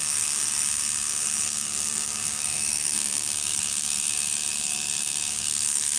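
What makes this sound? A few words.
tattoo machine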